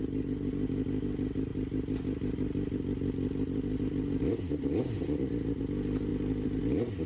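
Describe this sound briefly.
BMW S 1000 R inline-four with an SC Project CR-T slip-on exhaust idling steadily.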